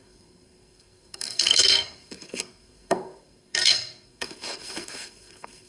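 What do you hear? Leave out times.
Unboxing handling noises: wooden crepe utensils (a spatula and a T-shaped batter spreader) set down on a cast-iron crepe pan, with packaging rustled, in about eight short bursts of knocking and rustling.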